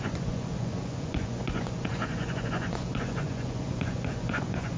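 Stylus writing on a tablet's glass screen: faint, irregular light taps and short scratches as the strokes of handwritten symbols are drawn.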